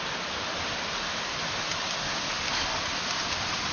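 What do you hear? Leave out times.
Steady rush of water from a mountain stream and its falls.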